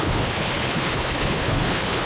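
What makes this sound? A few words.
thunderstorm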